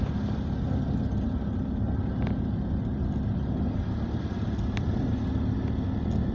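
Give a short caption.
A vehicle's engine and road noise running steadily while driving, with occasional short clicks and rattles.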